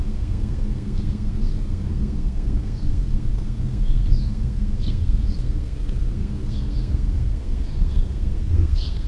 quarry, Marušići, Croatia - void voices - stony chambers of exploitation - white sand, steps
quiet ambience, very hot summer afternoon, walking over white sand